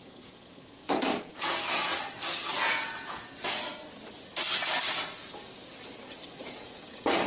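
Wooden spatula stirring and scraping a softened onion, tomato and green-chilli masala in a non-stick pot, with cookware clatter. It comes in three bursts: a long one about half a second in, a shorter one around the middle, and a brief one near the end.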